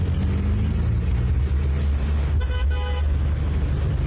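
A vehicle horn honks for about half a second, a little over two and a half seconds in, over a steady low rumble of street traffic.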